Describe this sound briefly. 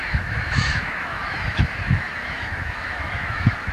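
A steady chorus of many waterbirds calling at once, calls overlapping throughout, with irregular low rumbles on the microphone.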